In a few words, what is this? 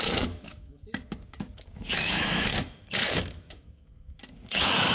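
impact wrench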